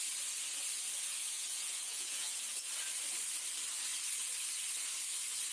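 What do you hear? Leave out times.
Chicken and onions sizzling steadily as they fry in a wok.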